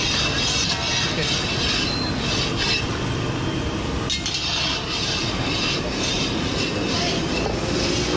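Sugar syrup boiling hard in a large iron wok, a steady bubbling rush, with a few faint clinks of a metal ladle stirring it.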